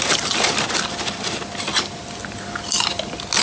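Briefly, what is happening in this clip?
A person chewing mouthfuls of butter-flavored Jiffy Pop popcorn, with irregular crunches and sharp crackles all through. A faint steady hum lies underneath.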